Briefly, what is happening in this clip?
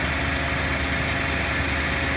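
Skip-bin truck's diesel engine idling steadily.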